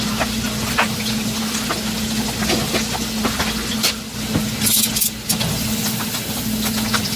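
Breaded chicken drumsticks shallow-frying in hot oil in a nonstick pan: a steady sizzle full of fine crackles over a faint steady hum. A sharp click about three and a half seconds in and a few quicker clicks a second later as metal tongs touch the pan and turn a drumstick.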